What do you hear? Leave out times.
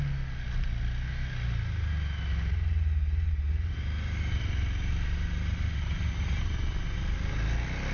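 Ducati motorcycle's twin-cylinder engine running under way, its pitch rising and falling a few times with the throttle and gear changes, over a steady rush of wind and road noise.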